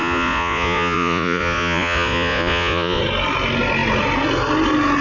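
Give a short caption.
Sonalika tractor's diesel engine running steadily under load, while the rear-mounted rotavator churns through the waterlogged mud with a continuous mechanical clatter.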